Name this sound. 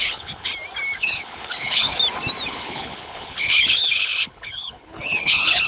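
gull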